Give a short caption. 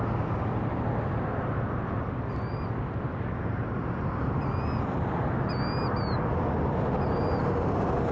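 Killdeer calling: short, high, sharp notes repeated many times, sometimes in quick runs.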